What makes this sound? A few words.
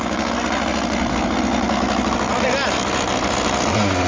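model boat engine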